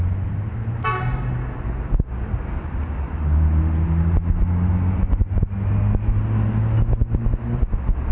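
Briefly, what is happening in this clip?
Street traffic: a steady low rumble of passing vehicles.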